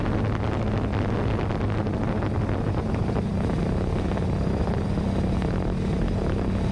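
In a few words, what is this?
drone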